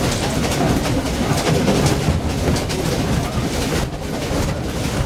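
Steady rumble and rattle of a moving passenger train, heard from inside the carriage.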